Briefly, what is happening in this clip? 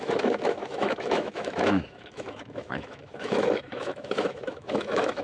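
Irregular bursts of rustling, crinkling and knocking: handling noise as the catch is put into a container or bag.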